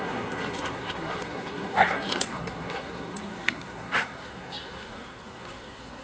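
Airedale terrier whimpering and giving a short cry about one and a half seconds in, over the fading noise of a passing car. A few sharp clicks follow.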